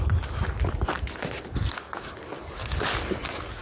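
Footsteps on a dry dirt trail: uneven steps with soft thuds and small crunches, fairly quiet.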